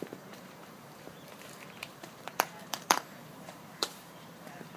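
A few short, sharp clicks and taps at irregular intervals over faint steady background noise, the loudest about two and a half and three seconds in.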